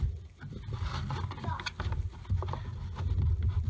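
Gloved hand handling a plastic engine coil cover and pushing a rubber fuel line aside: low rubbing and scuffing with a few light plastic clicks.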